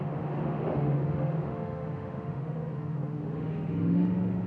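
Steady low engine drone with several held tones, swelling slightly about four seconds in.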